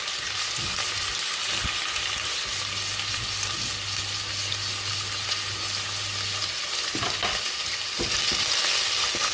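Sliced red onions sizzling steadily in hot vegetable oil in a stainless steel pot. Near the end a wooden spoon stirs them, with a few light knocks against the pot.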